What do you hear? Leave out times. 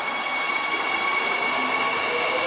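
Seoul Metro Line 3 electric train pulling out of the platform.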